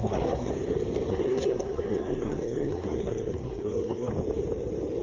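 Wind buffeting a handheld phone's microphone as it moves along behind a dog on a leash: a steady low rumble.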